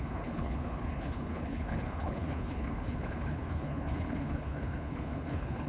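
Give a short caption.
Fendt Vario 828 tractors and a towed potato harvester working in the field: a steady low engine hum over the harvester's machinery noise. The sound changes abruptly several times as it cuts between shots.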